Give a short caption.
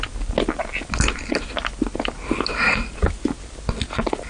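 Close-miked mouth sounds of eating chocolate whipped-cream cake: biting and wet, sticky chewing of mouthfuls of cream and sponge, with occasional crunches from the chocolate sandwich-cookie pieces in it.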